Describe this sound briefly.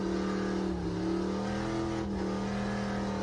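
Chevrolet C10 drift truck's engine heard from inside the cab, running at high revs under throttle. The revs drop and climb back several times through the lap.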